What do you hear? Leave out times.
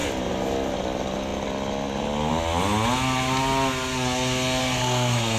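An engine running.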